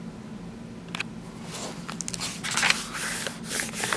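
Paper rustling and scraping as a picture book's page is handled and turned, a run of short scratchy strokes starting about a second in, over a faint steady hum.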